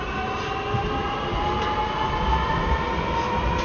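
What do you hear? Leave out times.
Sydney Trains Millennium (M-set) double-deck electric train accelerating away from the platform.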